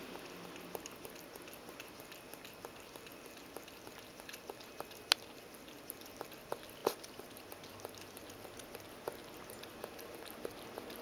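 Ragdoll cat lapping water from a stainless steel bowl of iced water: a quick, irregular run of small wet ticks and splashes, with a few sharper clicks about five and seven seconds in.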